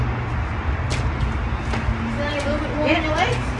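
Steady low background rumble, with faint, indistinct voices in the second half.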